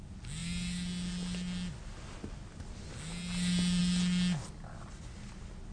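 LG touchscreen mobile phone vibrating with an incoming call: two buzzes of about a second and a half each, the second louder.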